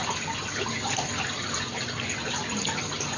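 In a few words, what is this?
background noise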